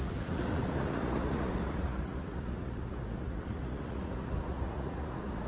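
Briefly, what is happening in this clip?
Wind buffeting the microphone in a steady low rumble, with the wash of surf behind it.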